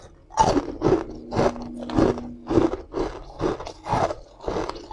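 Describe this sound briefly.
Hard frozen ice pieces being bitten and chewed: a dense, irregular run of sharp crunching cracks.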